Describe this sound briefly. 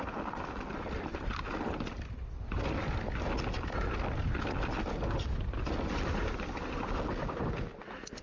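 Mountain bike riding fast down a trail: heavy wind rumble buffeting the camera microphone over a rough hiss of tyres on the dirt.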